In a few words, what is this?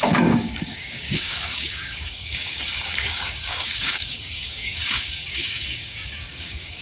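ambience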